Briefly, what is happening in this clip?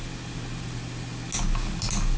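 Computer mouse clicking over a faint steady low hum.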